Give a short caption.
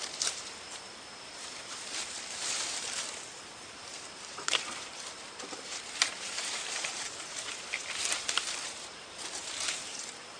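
Leaves and twigs rustling and crackling in irregular snaps and longer swishes, over a faint steady high-pitched tone.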